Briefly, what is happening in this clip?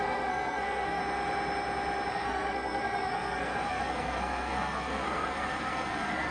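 Class 57 diesel locomotive 57313 running with its EMD 645 V12 two-stroke engine, a loud steady engine note with a whine.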